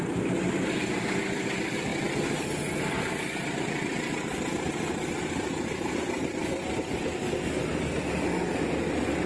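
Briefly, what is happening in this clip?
Trains passing at close range.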